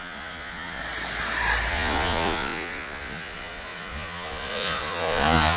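Cars passing on a road: one swells and fades about two seconds in, and another approaches near the end.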